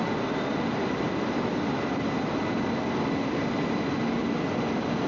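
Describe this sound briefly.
JR East E3 series Tsubasa coupled to an E2 series Yamabiko Shinkansen pulling in at a platform and slowing down.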